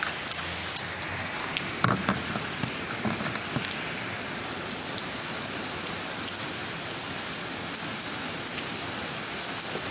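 Steady rain falling on a wet concrete driveway and its puddles: a dense hiss peppered with small drop taps. A brief knock comes about two seconds in.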